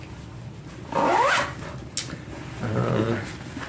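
A zipper on a leather tote bag pulled once, about a second in, its rasp rising in pitch. A light click follows.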